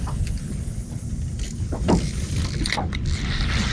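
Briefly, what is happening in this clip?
Wind rumbling on the microphone.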